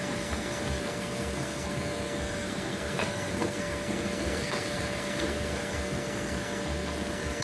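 Diced potatoes sizzling in hot oil in a pot, a steady hiss, with a few light clicks of a plastic slotted spatula against the pot and one sharper knock near the end. The potatoes are golden and nearly done browning.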